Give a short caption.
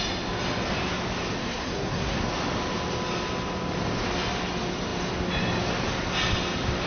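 Steady hum and running noise of factory-floor machinery, with a few sharp metallic clanks.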